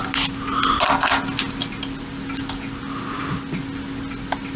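Clicking of a Voltcraft analogue oscilloscope's rotary switches and buttons as they are turned and pressed. The clicks are scattered, with a quick cluster about a second in, over a steady low hum.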